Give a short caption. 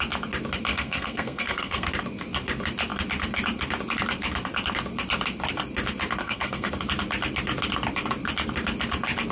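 Continuous fast typing on an AR87 mechanical keyboard with lubed Cherry MX Black linear switches, 70 g springs, switch films and silicone dampening foam: a steady stream of keystrokes.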